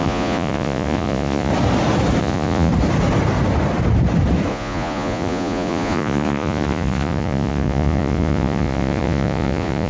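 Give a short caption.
Waves on Lake Michigan breaking and washing up the shore in a continuous rush of surf, with wind gusting on the microphone.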